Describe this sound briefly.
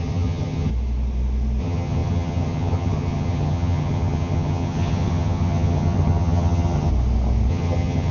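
Steady low rumble of wind on the microphone, with faint street background and no distinct events.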